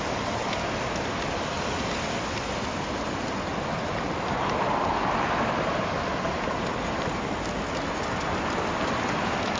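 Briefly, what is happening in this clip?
Steady city traffic noise as a BYD battery-electric double-decker bus moves off among cars, with no engine note of its own standing out above the road noise.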